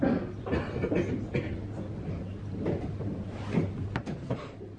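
Wooden chess pieces set down on the board and the chess clock's button pressed during a blitz game: a quick, irregular run of sharp clicks and knocks over a low steady hum of room noise.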